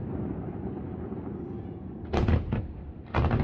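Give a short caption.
Aerial fireworks going off.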